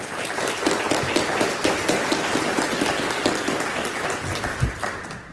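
Audience applauding after a talk, dense clapping that starts at once and dies away about four and a half seconds in.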